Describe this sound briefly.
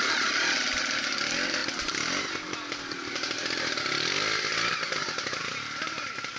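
Trials motorcycle engine revving hard.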